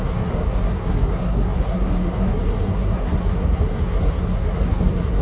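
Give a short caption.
Diesel freight locomotive and train running past and pulling away, a steady low rumble that slowly fades.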